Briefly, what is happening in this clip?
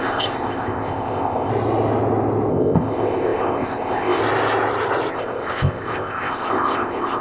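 Turbine engine of a model jet (Hispano Aviation Bull) in flight overhead: a steady jet roar that swells and fades as the plane moves across the sky.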